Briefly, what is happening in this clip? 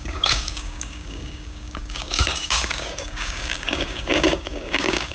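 A person biting into and chewing packed crushed ice, with crisp, irregular crunches.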